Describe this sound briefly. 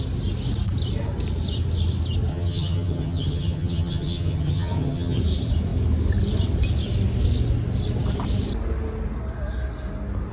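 Outdoor ambience of small birds chirping over and over, high and short, above a steady low rumble.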